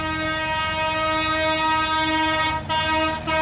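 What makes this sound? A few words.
air horn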